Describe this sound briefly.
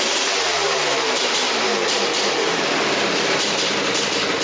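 1983 Honda CR250R's single-cylinder two-stroke engine running on the stand, revved up and down over and over.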